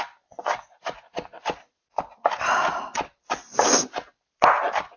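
Kitchen knife chopping an onion on a cutting board: short sharp chops at an uneven pace of two or three a second. The loudest is a hard knock about four and a half seconds in. In the middle come two long breathy breaths from the cook, whose eyes and nose are stung by the spicy onion.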